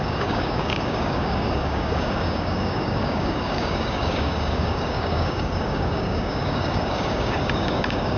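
Steady night-time city hum of distant traffic with insects chirping over it, and a sharp click right at the start and another about eight seconds in.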